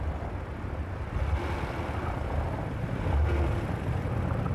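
Honda Ridgeline pickup's V6 engine running as the truck creeps forward through deep snow, a steady low rumble that swells briefly about halfway through.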